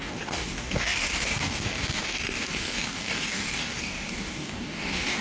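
Footsteps crunching through fresh deep snow, with a louder rustling hiss about half a second in.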